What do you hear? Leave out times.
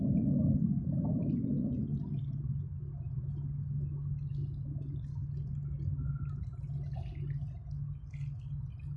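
Distant roar of Alpha Jets' Larzac turbofan engines, a low rumble that swells and fades several times as the jets pass.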